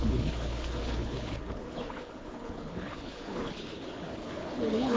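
Flies buzzing close by, the buzz wavering in pitch and growing louder toward the end.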